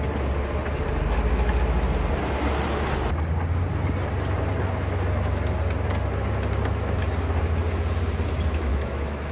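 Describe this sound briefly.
Diesel heavy earthmoving machinery running under load, with a dense rattling clatter over the engine.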